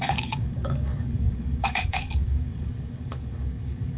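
Low rumble of distant thunder rolling under a handful of light clicks and knocks of small tools being handled on a table, the clicks coming near the start and around two seconds in.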